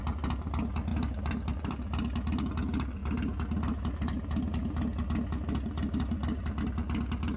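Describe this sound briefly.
Buell-based custom chopper's engine idling steadily, a loud even low-pitched running with a rapid regular pulse.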